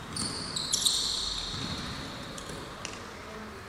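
Game sound from indoor pickup basketball: a basketball bouncing on the court, and high squeaks of sneakers on the hall floor for a couple of seconds.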